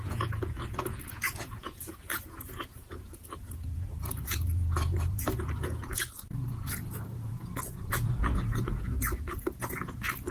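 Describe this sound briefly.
Close-miked chewing of braised pork belly and rice, with many small wet mouth clicks.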